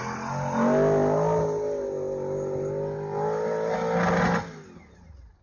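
V8 engine of a competition safari off-road buggy revving hard under load while climbing a steep dirt hill. The engine note rises about half a second in, holds steady, surges once more, then drops away sharply near the end.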